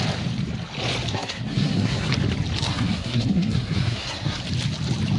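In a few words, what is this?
wind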